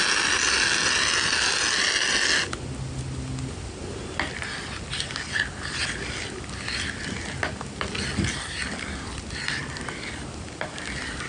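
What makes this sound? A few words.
aerosol can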